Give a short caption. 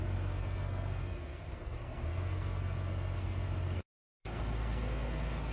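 Wheel loader's diesel engine running steadily.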